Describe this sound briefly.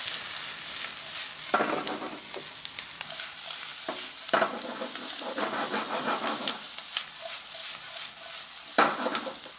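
Onion, leek, carrot and beef cubes sizzling in a hot wok, with repeated spells of scraping and rustling as the food is stirred and tossed in the pan.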